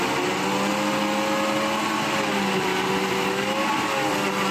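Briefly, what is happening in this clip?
Countertop jug blender motor running steadily at high speed, blending ice cream and banana with a little milk into a milkshake.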